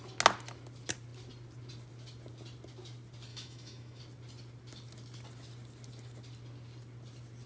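A few sharp clicks in the first second, then a water-soluble crayon scratching faintly in short strokes across collaged book paper, over a steady low electrical hum.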